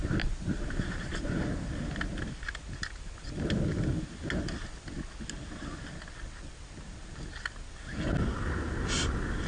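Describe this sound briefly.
Ice-fishing gear being handled and gathered up: clothing rustling, with scattered sharp clicks and light knocks.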